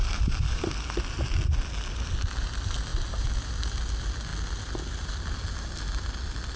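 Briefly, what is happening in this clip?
Bratwurst sausages sizzling in a frying pan over a campfire.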